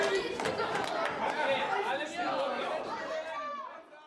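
Several young male voices chattering over one another in a hard-walled room, with a few hand claps at the start. It all fades out at the very end.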